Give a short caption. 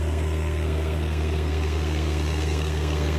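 Renault farm tractor's engine running steadily under load while ploughing, with a few knocks and rattles in the first part.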